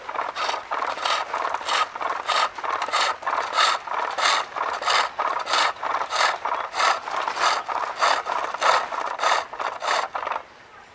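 A skew chisel shaving a maple spool turning on a pole lathe. The cut comes in a rhythmic run of scraping strokes, about two a second, as the work spins back and forth, with a short pause near the end.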